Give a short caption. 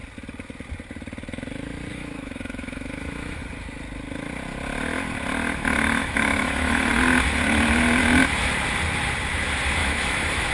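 Dirt bike engine heard from the rider's helmet camera, its pitch rising and falling as the throttle is opened and closed.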